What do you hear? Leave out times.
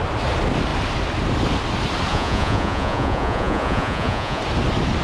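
Sea surf washing over shoreline rocks, with heavy wind noise on the microphone.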